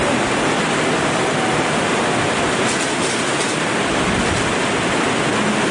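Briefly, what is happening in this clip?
Torrential cloudburst rain pouring down, a steady, dense hiss of heavy rain that does not let up.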